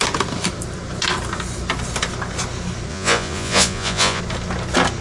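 Scattered light clicks and knocks of hard plastic as a dehumidifier's plastic filter is set down and its plastic cabinet is gripped and turned, about a dozen sharp taps over a steady low hum.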